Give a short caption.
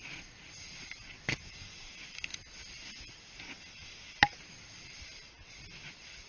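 Skis hissing and scraping over snow through a series of turns, the noise swelling and easing with each turn.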